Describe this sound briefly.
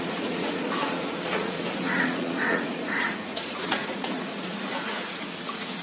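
Mathri dough pieces deep-frying in hot oil in an iron kadai: a steady sizzle and bubbling. Now and then a wire-mesh skimmer scrapes and clinks against the pan as the pieces are stirred.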